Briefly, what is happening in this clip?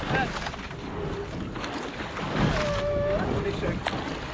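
Quad scull being rowed at a steady rate.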